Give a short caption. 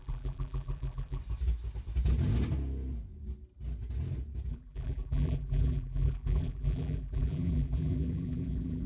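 Honda K24 four-cylinder engine swapped into a Civic starting for the first time.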